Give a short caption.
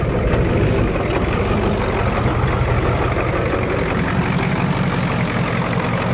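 Ford diesel truck engine idling steadily, running smoothly just after starting.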